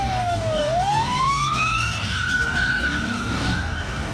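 Police siren on a slow wail: its pitch falls to a low point about a second in, then rises and holds high, over a low rumble.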